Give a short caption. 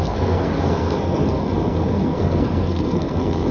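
Road bicycle riding fast on asphalt: steady tyre noise and wind buffeting on a handlebar-mounted camera's microphone.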